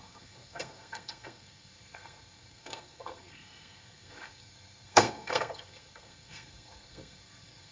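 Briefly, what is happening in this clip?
Arc welding a steel patch onto a Tadano truck crane's column.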